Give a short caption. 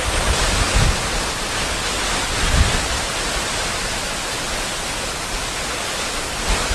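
Steady rush of falling water from a waterfall, with low rumbling gusts coming and going.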